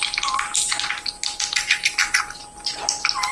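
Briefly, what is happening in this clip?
Kitten suckling from a milk nursing bottle, making many quick little clicks.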